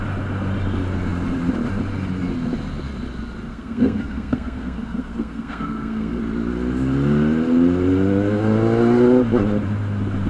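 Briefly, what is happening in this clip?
Kawasaki Z800's inline-four engine through a loud exhaust under way: revs held.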